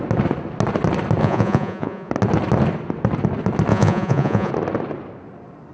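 Fireworks barrage: rapid volleys of sharp bangs from aerial shells bursting, coming thick and fast, then thinning out and dying away about four and a half seconds in.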